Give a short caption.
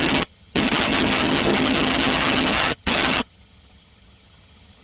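Loud radio static hiss on the Cessna 172's cockpit radio audio, cutting off and back on abruptly a few times.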